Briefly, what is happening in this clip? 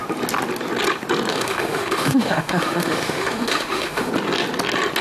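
Light, irregular clicking and rattling of a toddler's bike with training wheels rolling over asphalt.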